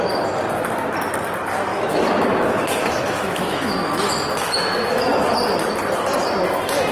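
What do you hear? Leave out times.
Table tennis rally: the ball clicks off the rackets and the table again and again, each hit a short, sharp tick. Background voices chatter throughout.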